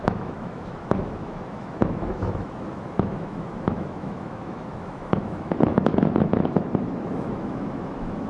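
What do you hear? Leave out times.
Distant aerial firework shells bursting.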